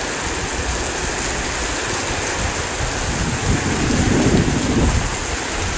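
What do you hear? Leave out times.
Heavy rain pouring steadily.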